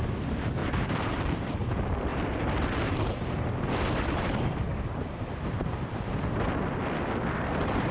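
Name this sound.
wind noise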